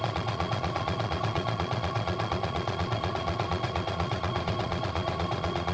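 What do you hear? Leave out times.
CNY E900 portable computerized embroidery machine stitching out a test design: a rapid, even clatter of needle strokes over a steady motor whine.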